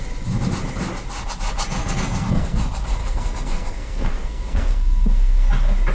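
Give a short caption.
Paintbrush bristles rubbing and dabbing on a stretched canvas as dark acrylic paint is blocked in, a faint scratchy brushing.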